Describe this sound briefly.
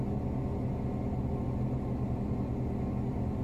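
Crane's engine running steadily at constant speed, heard from inside the operator's cab: an even low hum that holds the same pitch throughout.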